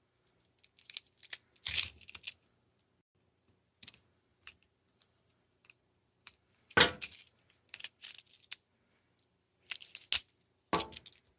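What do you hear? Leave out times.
Small plastic toy parts clicking, scraping and snapping as a metal pick pries apart the mechanism, with a few louder snaps among the scattered light clicks.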